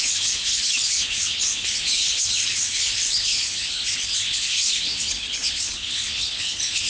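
A flock of budgerigars chattering and chirping all at once, a dense continuous twitter, over a steady low hum.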